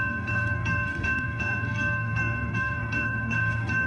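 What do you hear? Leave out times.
Railroad grade crossing warning bell ringing continuously in rapid, even strokes while the crossing is activated and the gate arms lower, over a low rumble.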